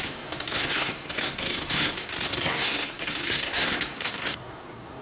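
Irregular scratchy rubbing and rustling, several strokes a second, that cuts off suddenly about four and a half seconds in.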